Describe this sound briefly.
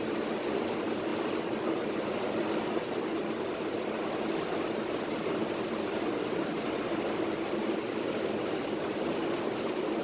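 Steady drone of an R188 subway train standing at the platform, its on-board equipment running.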